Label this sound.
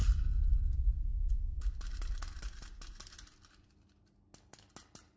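toy packaging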